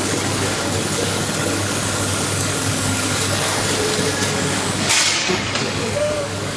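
Sheet-metal laser cutting machine running: a steady hiss over a low hum, with a louder burst of hiss about four and a half seconds in.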